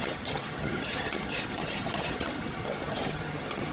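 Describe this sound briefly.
Leak-detection solution sprayed from a trigger spray bottle onto a just-regreased tapered plug gas valve, a dozen or so short hissing spritzes in quick runs. This is the leak check on the resealed valve under gas pressure.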